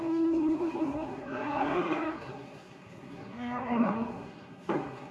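Cattle mooing: three drawn-out calls, the third falling in pitch and the loudest, then a single sharp click near the end.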